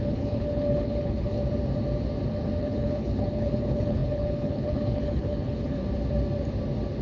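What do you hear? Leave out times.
Airbus A321 cabin noise during taxi: a steady low rumble from the engines at idle and the airflow, with a constant mid-pitched whine running through it.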